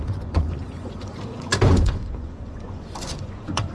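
Hollow knocks and thumps on an aluminum boat hull and deck as someone moves about the bow. The loudest comes about two seconds in, with a short swish a little after three seconds, over a low steady hum.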